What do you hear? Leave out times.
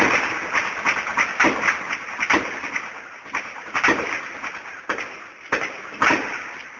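Heavy gunfire: a dense run of rapid shots and short bursts, each trailed by an echo, starting abruptly and keeping up throughout.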